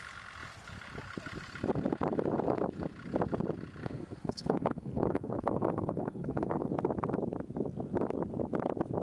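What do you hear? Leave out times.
Wind buffeting the microphone, mixed with the running of a vehicle.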